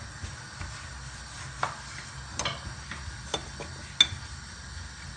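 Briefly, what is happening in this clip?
Hands rolling and handling pastry dough on a granite countertop.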